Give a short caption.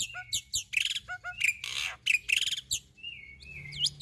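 A caged black-winged starling singing.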